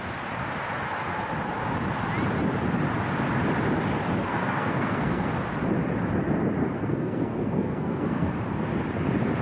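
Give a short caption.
Jet engines of a twin-engine Cathay Pacific airliner at takeoff power as it climbs away.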